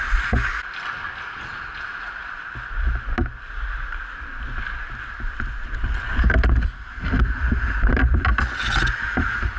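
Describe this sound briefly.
Pickup ice hockey heard from a goalie's mask: skate blades scraping the ice and many sharp clacks of sticks and puck, over a steady background hum.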